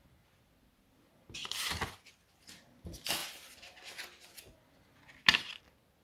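Euro banknotes rustling and crinkling as they are handled on a table, in three bursts, the last short, sharp and loudest.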